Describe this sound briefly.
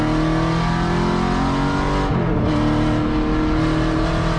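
Camaro Z/28.R race car's 7.0-litre LS7 V8 heard from inside the cockpit on track, its revs rising and falling again and again as the car accelerates and slows through the corners.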